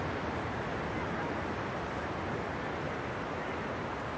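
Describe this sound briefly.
Ocean surf: waves breaking and whitewater washing, a steady rushing noise.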